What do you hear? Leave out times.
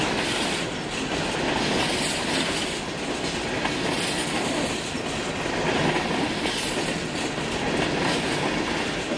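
Union Pacific coal train's hopper cars rolling past close by: a steady loud rumble and clatter of steel wheels on rail, with clicks as the wheels cross rail joints.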